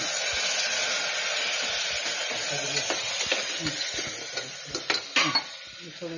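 Hot kofta masala in a pressure cooker sizzling loudly as a little water is poured in and stirred. The hiss dies down over the last couple of seconds, and a metal spoon clinks against the pot a few times near the end.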